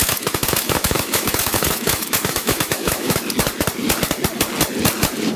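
Several shotguns firing together in a rapid, unbroken barrage: many overlapping shots a second from a group of hunters emptying their guns into a flock of snow geese.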